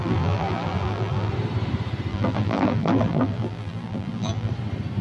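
A steady low engine-like hum, with two short sharp knocks about a third of a second apart roughly two and a half seconds in.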